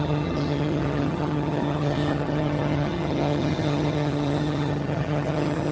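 Woodworking machinery running steadily amid exhibition-hall din: a constant machine hum with a few steady tones, which drops out briefly a little after four and a half seconds in and then resumes.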